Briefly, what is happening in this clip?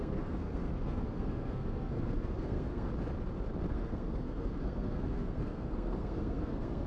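Steady wind rush on the microphone at highway speed, over the running parallel-twin engine of a Kawasaki Versys 650 motorcycle and its tyres on the road.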